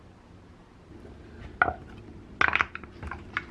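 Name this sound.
tap water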